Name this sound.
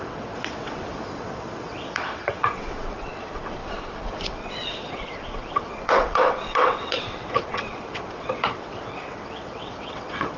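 mallet and chisel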